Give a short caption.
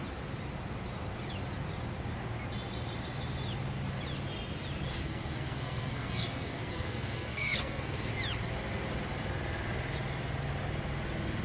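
Rose-ringed parakeets giving a few short, harsh screeches.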